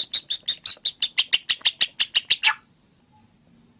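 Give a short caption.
White-rumped shama singing.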